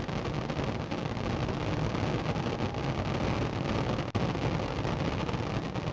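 Fireworks finale barrage: a dense, continuous roar of shell bursts and crackling stars, the reports too close together to separate.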